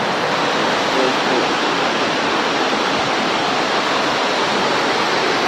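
Steady rush of water pouring over a dam's concrete spillway and tumbling through rocky rapids below, an even, unbroken roar.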